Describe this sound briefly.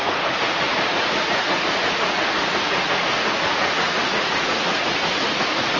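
Steady rushing noise of a moving train, heard from an open car window: wind over the microphone mixed with the running noise of the cars, with no chuffs or whistle standing out.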